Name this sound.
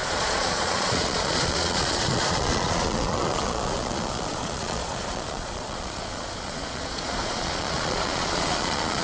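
ocean waves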